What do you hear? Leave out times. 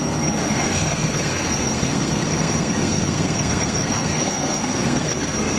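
Heavy-lift crane helicopter hovering, its rotor and engines making a steady, unbroken drone with a high whine over it, heard from inside a car.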